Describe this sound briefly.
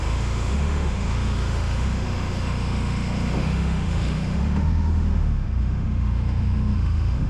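Off-road 4x4's engine heard from inside the cab, running under load with the revs rising and falling as it crawls over rough ground. A high whine rises and falls along with the revs.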